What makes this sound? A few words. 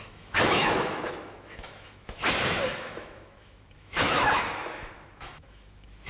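whip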